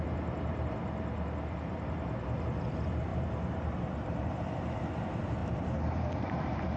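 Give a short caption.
Hitachi diesel-electric locomotive's engine running as it draws slowly closer at the head of a passenger train: a steady, throbbing low rumble with a hum above it.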